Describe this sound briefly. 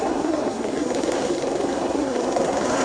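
The small carburetted petrol engine of a homemade Mini Beep amphibious jeep running steadily as the jeep is driven through the bush.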